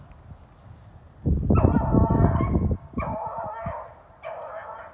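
A beagle baying while it trails a rabbit: about three long, drawn-out bays, the first the longest and loudest. A heavy low rumble lies under the first bay.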